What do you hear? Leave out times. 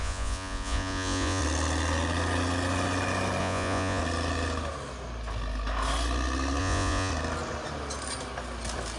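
Caterpillar D6R XL bulldozer's diesel engine working.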